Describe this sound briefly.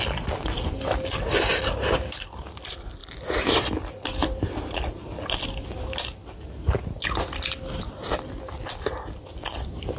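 A person biting and chewing fried snack food close to the microphone: crunching and many small irregular mouth clicks and crackles.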